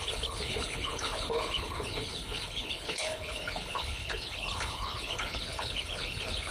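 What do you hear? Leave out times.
A group of ducklings peeping.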